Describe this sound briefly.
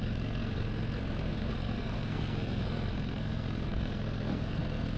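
2007 Harley-Davidson Dyna Street Bob's Twin Cam 96 V-twin running steadily at highway cruising speed, heard from the rider's helmet with wind and road noise.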